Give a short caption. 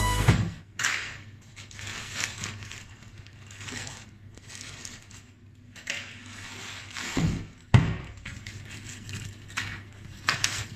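Plastic courier mailer and bubble wrap being handled and torn open, crinkling and rustling in uneven bursts.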